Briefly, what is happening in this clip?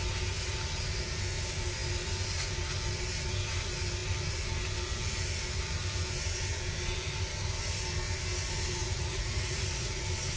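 Philips OneBlade electric trimmer running with a steady buzz and hiss while shaving beard stubble off the chin and jaw.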